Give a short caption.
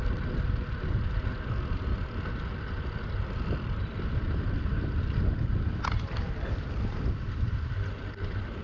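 Steady low rumble of wind and travel noise on a camera moving along a road.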